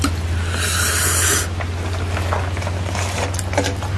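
Biryani rice being slid and scraped by hand from a steel plate onto a banana leaf: a rustling swish about a second in, then a few faint taps and clicks. A low steady hum underlies it.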